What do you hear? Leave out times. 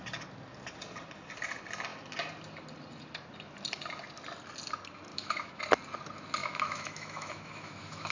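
Slime squelching and crackling as it is squashed under a toy truck's plastic wheel: many small, irregular wet pops and clicks.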